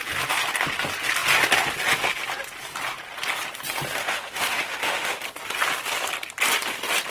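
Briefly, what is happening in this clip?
Thin plastic sheeting crinkling and rustling as gloved hands fold it over a paper horn and press a layer of paper clay onto it through the plastic.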